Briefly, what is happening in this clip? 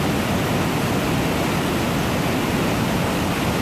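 Mountain torrent in flood, white water rushing and cascading over and between boulders: a loud, steady roar of water.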